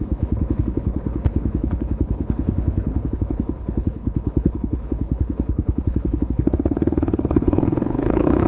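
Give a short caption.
Honda XR250 Tornado single-cylinder four-stroke engine idling through an aftermarket exhaust with a steady, even beat.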